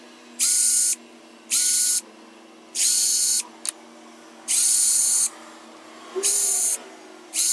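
Cordless drill drilling small holes into a carved tupelo wood lure body, in six short bursts of high motor whine, each spinning up quickly at the start.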